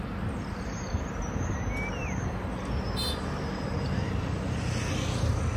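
Outdoor background sound: a steady low rumble, with a few faint short chirps and a brief click about two and a half seconds in.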